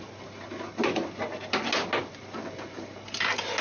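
Scattered light clicks and knocks of hands working at the rudder cable fittings along the side of a carbon-fibre kayak cockpit, a few at a time with short gaps between.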